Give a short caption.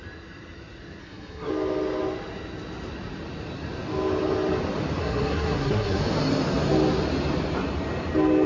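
Locomotive air horn sounding four chord-like blasts.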